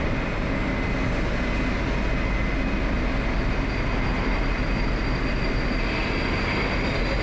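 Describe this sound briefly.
Moskva-2020 metro train heard from inside the car, rumbling along as it comes into a station and stops.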